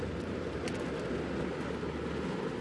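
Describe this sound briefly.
Steady background rumble and hiss, with a low hum underneath that shifts in pitch a few times.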